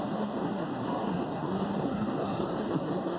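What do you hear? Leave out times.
Steady rush of muddy floodwater pouring down a street in heavy rain, a river that has burst its banks.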